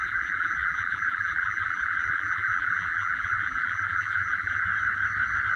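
Chorus of night insects: a dense, steady trill, with a higher, thinner chirp pulsing evenly about twice a second over it.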